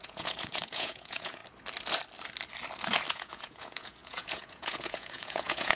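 Wrapper of a trading card pack crinkling as it is torn open and handled, in a steady run of irregular crackles.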